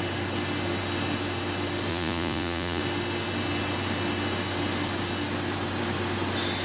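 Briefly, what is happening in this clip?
Steady hum and whine of heavy CNC metal cutting, a vertical turning lathe machining a large workpiece, with a low drone and several held tones.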